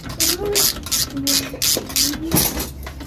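Hand ratchet wrench clicking in quick, even strokes, about four a second, as a brake caliper bolt is run down and tightened.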